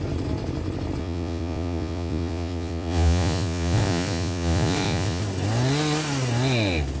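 Poulan Pro PP4218A two-stroke chainsaw engine idling, then revved up and down several times on the throttle trigger before settling back to idle near the end. The saw is running on a newly fitted carburetor that is being tuned.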